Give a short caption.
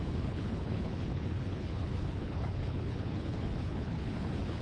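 Wind rushing over the microphone at expressway speed, with the Harley-Davidson Sportster XL1200R's air-cooled V-twin engine running steadily underneath at an even pace.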